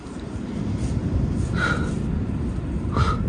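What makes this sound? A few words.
breathing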